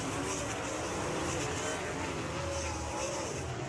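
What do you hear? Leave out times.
Several winged sprint car engines racing on a dirt oval at full throttle, loud, their pitch rising and falling as the cars lift and get back on the gas through the turns.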